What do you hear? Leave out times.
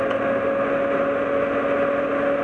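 Car heard from underneath: steady road and wind rush while it rolls along the track.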